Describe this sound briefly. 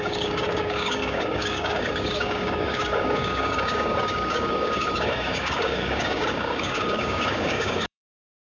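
Dense, droning noise soundscape from a stage performance's soundtrack.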